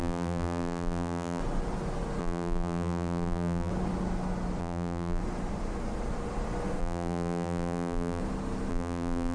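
A small-block Chevy 350 V8 crate engine breathing through long-tube headers and an X-pipe exhaust, pulling a car at highway speed. The engine note eases down a little at first, holds steady, then climbs gently as the engine speeds up in the last few seconds.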